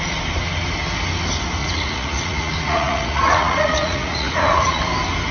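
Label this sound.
dog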